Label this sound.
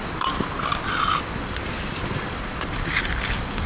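camp gear handling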